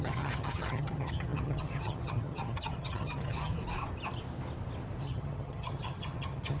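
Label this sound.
puppy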